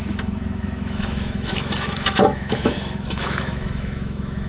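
A steady low engine hum, like a vehicle idling. Over it come a few knocks and clanks from a muddy metal frame, pulled from the creek by magnet, being handled; the loudest comes about two and a half seconds in.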